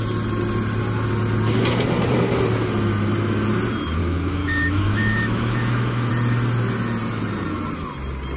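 LiuGong 848H wheel loader's diesel engine running under load, its pitch rising and falling every few seconds as the loader works.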